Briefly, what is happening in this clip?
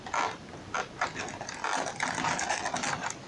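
Fingers picking and tearing at a cardboard advent calendar door.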